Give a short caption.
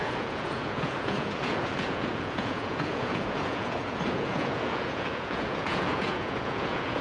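Freight train of autorack cars rolling past: a steady rumble of steel wheels on rail, with frequent irregular clicks and clacks as the wheels cross rail joints.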